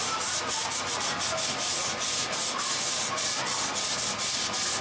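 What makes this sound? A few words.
cloth rubbing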